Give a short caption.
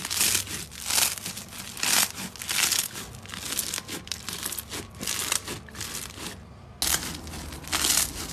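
Hands pressing and squeezing slime, giving dense crackling and popping.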